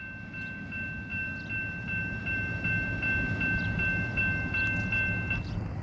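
Railroad crossing bell ringing in even, rapid strokes about two and a half times a second, over a low rumble. The bell stops near the end as the train clears the crossing and the gates begin to lift.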